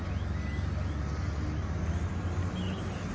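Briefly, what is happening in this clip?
Bulldozer's heavy diesel engine running steadily under load.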